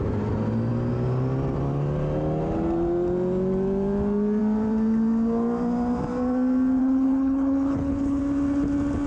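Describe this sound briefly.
Sport motorcycle engine under way, heard from the rider's seat.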